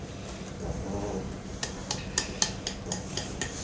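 A hand tapping the base of an upturned ceramic bowl to knock canned tuna out onto a tart: a series of light, quick taps starting about halfway through, roughly four or five a second.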